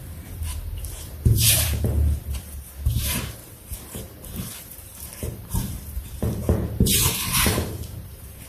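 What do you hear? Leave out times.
A spatula working a very wet, sticky high-hydration dough in a glass bowl, heard as faint, irregular squelches and scrapes with a few louder strokes scattered through.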